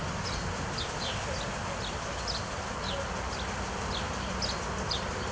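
Outdoor ambience: a steady low rumble with small birds chirping in short, high, falling notes a few times a second.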